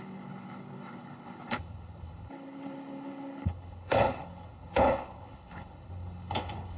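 Two loud sharp bangs about a second apart, each with a short ringing tail, after a fainter knock about two seconds in.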